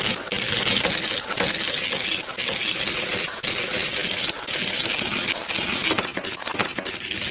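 Diecast metal Take-n-Play toy train rolling down a plastic spiral track, a continuous fast clatter of metal wheels on the plastic ramps.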